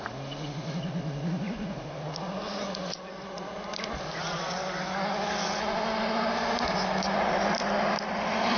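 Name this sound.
rally car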